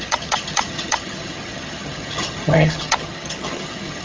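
Computer mouse clicks: four quick sharp clicks within about a second, then a brief murmured voice and one more click.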